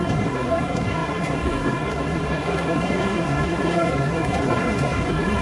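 Parrot Disco fixed-wing drone's electric motor and rear pusher propeller whining at a steady high pitch, heard close from the onboard camera, with strong wind rumbling on the microphone. The pitch drops sharply right at the end as the throttle is eased.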